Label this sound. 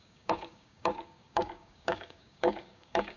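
chopping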